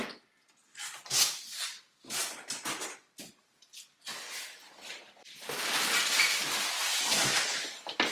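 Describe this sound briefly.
A parcel being opened by hand: packaging rustling and crinkling.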